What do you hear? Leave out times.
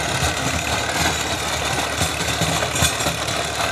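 Massey Ferguson 240 tractor's three-cylinder diesel engine running steadily under load while it drives a rotavator through dry, cloddy soil.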